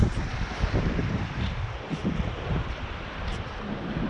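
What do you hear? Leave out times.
Gusty wind buffeting the camera microphone, with the steady wash of surf on the beach underneath.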